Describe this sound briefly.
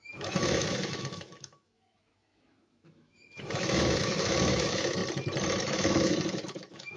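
Sewing machine running as it stitches a seam. It goes in three runs.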